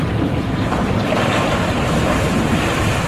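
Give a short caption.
Heavy water splashing and churning as two hippos fight in a river.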